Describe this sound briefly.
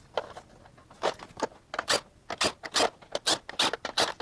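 Plastic clicks, snaps and rattles from hands prying at and handling the Roomba 670's plastic chassis and bumper shell.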